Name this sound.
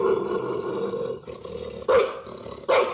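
dog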